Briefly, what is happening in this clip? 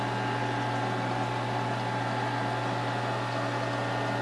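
Reef aquarium pumps running: a steady hum with several fixed tones over a hiss of moving water.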